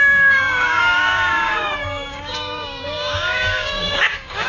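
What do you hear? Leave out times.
Many cats meowing at once, dozens of overlapping long calls rising and falling, as a hungry crowd waits to be fed.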